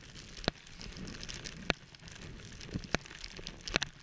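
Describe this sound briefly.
Skis running through deep powder snow: a steady rushing hiss broken by frequent sharp clicks and knocks.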